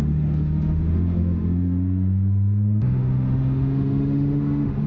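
Car engine accelerating, its pitch climbing steadily, dropping sharply on an upshift about three seconds in, then climbing again.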